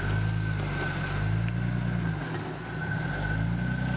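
Jeep Cherokee rock crawler's engine revving up and down in about four swells as it crawls over boulders, with a steady high whine running over it until near the end.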